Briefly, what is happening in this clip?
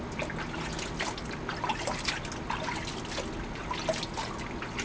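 Water trickling and splashing off a sluice cleanup mat into a gold pan of water as gold concentrate is rinsed out of the mat, with many small irregular drips and splashes.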